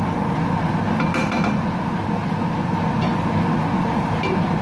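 Steady noise of a pan of chicken cooking in liquid on the stove, with a few quick metallic clinks of a utensil against the pan about one and a half seconds in.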